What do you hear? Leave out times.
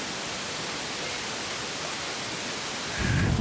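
Rain on umbrellas.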